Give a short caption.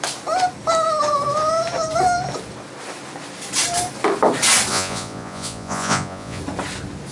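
A muzzled small dog whining.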